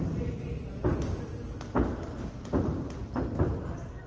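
Sparring thuds and slaps from two fighters grappling: body contact, strikes and a takedown onto the mat, with four sharp impacts spread roughly a second apart.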